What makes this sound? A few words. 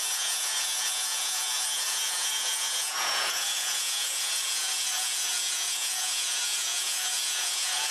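angle grinder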